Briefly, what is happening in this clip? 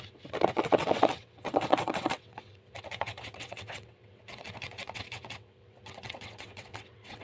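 A peeled carrot being shredded on a green plastic hand grater over a plastic bowl: rapid rasping strokes in runs.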